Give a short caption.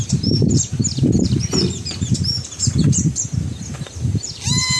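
Small birds chirping in quick short notes throughout, over irregular low rumbling bursts that are the loudest sound.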